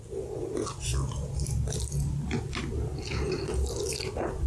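A person biting into and chewing a slice of stuffed-crust chili crab pizza, close to the microphone, with many short crunches and clicks from the crust.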